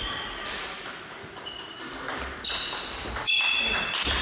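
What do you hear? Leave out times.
Table tennis rallies: the plastic ball clicks sharply off the table and the rubber bats, each hit with a short high ping, in irregular runs of strokes.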